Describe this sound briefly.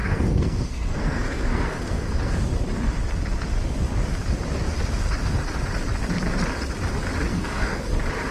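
Wind rushing over an action camera's microphone as a mountain bike runs fast down a dirt jump trail, with tyres rolling on dirt and gravel.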